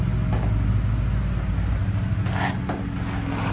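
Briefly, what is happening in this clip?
A steady low mechanical hum, like a motor running, throughout.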